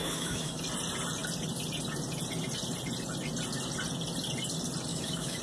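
Steady trickle and splash of water from an aquarium filter, with a low, even pump hum underneath.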